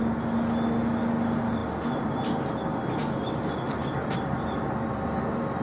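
Birdsong: rows of short, high chirps repeating over and over, over a low steady hum and a constant background rush. A few sharp clicks come about halfway through.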